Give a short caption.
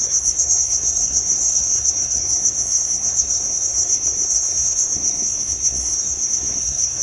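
Crickets chirping steadily in the background: a continuous high-pitched trill with a rapid pulse that holds for the whole stretch.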